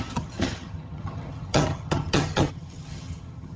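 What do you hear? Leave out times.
Pressure cooker venting steam: two short hisses.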